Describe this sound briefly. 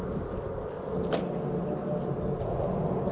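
Steady low rumble.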